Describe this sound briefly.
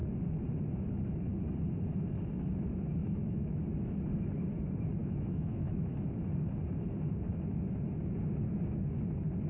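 Airbus A330's twin Rolls-Royce Trent 700 engines spooling up to takeoff thrust, heard inside the cabin.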